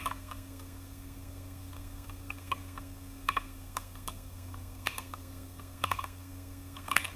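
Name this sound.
keyboard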